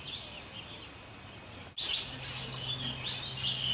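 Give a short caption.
Small birds chirping.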